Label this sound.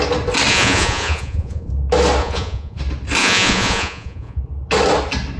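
impact wrench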